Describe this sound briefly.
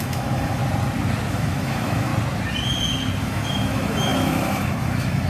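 Steady low rumble of background noise.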